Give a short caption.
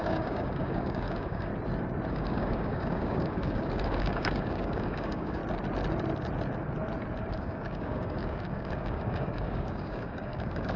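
Steady rolling and wind noise of a bicycle ride.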